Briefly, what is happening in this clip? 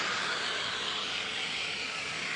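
Numatic Henry Xtra vacuum cleaner running with a steady hiss of suction.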